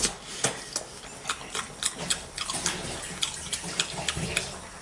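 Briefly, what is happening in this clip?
Close-up wet eating sounds: biting, chewing and slurping spicy-sauced octopus, with many short sticky clicks and smacks from the mouth.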